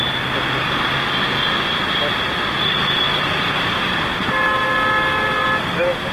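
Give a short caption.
Motorcycle riding in city traffic, with steady engine, tyre and wind noise.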